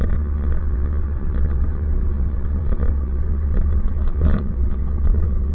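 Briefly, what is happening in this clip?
Car driving at highway speed, heard from inside the cabin: a steady low rumble of engine and tyre noise.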